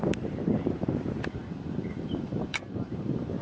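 Wind buffeting the microphone as a gusty low rumble, with a few sharp clicks spread through it.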